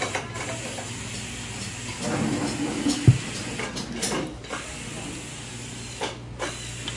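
Pork rinds frying in a large aluminium pot of lard, a steady hiss of bubbling fat, with a few metal clicks and one sharp knock about three seconds in.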